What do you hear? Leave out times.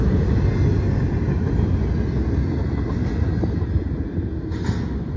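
Double-stack container well cars of a Norfolk Southern intermodal train rolling past close by.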